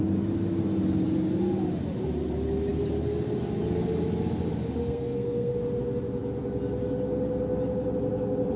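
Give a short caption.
2004 New Flyer D40LF transit bus, with a Cummins ISL diesel and ZF Ecomat II automatic transmission, heard from inside while under way.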